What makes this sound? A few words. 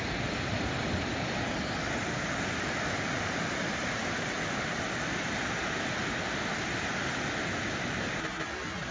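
wind and surf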